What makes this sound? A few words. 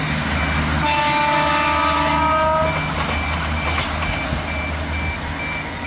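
train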